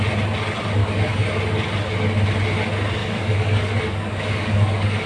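A steady low machine hum under faint, even background noise.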